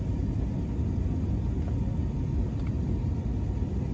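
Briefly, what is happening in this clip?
Steady low rumble of an Airbus A321's engine and airflow heard inside the passenger cabin from a window seat beside the engine, during the descent to land.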